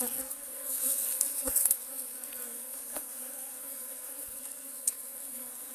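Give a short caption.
Honeybees from an opened tree-trunk hive buzzing steadily as their combs are cut out. A few sharp knocks and clicks sound over the hum.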